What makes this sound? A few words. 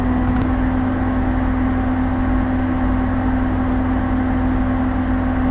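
electrical hum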